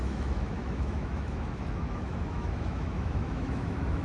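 Steady low rumble of city traffic, an even hum with no distinct events.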